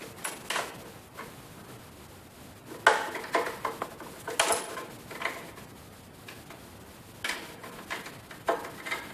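A parrot's beak pecking and scraping at the plastic shell of a sandwich toaster, making irregular sharp taps and clicks. The loudest knocks come about three seconds in and near the five-second mark.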